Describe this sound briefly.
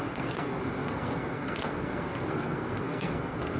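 Tarot cards being laid down one at a time on a table.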